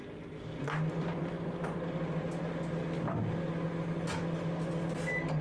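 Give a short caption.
Sharp Carousel microwave oven: its door is shut with a bang, four keypad beeps follow.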